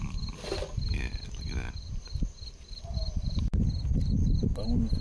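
An insect chirping at a steady high pitch, about three short chirps a second, over irregular low rumbling. A sharp click sounds a little past the middle.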